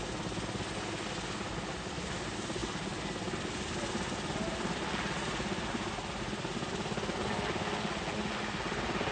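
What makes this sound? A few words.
helicopter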